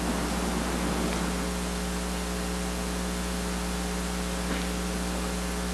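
Steady low electrical mains hum, with no other sound standing out.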